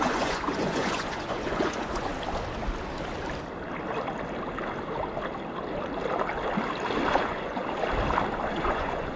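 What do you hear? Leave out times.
Water splashing and sloshing close to the microphone: a continuous jumble of small irregular splashes.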